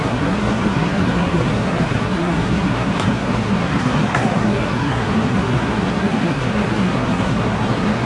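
Ventilation fan running: a steady rushing noise with a low hum. A couple of faint clicks come about two and a half and four seconds in.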